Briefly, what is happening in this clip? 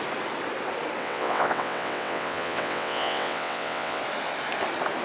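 Steady rush of river water running over rapids, with a few faint knocks from handling.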